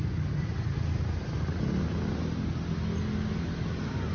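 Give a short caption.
Street traffic: engines of motorcycles and cars running and passing by, over a steady low rumble.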